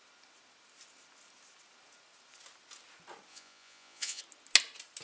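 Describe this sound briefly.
Rustling of leaves and stems with several sharp clicks from handling a cut flower and a pair of pruning shears.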